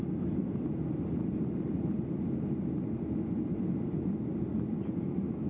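Steady cabin noise inside a Boeing 737-800 in flight, heard from a rear seat: an even, low rumble of its CFM56-7B turbofan engines and rushing air, unchanging throughout.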